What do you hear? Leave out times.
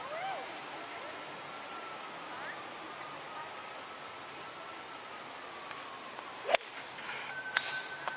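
Golf club striking balls off a practice mat.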